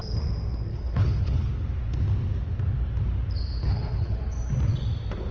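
Basketball bouncing on a hardwood gym floor, with sneakers squeaking on the court several times in short, high squeaks.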